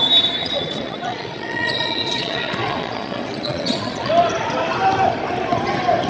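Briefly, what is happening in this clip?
Basketball game play on a hardwood gym court: the ball bouncing, short high squeaks, and players' and spectators' voices echoing through the hall.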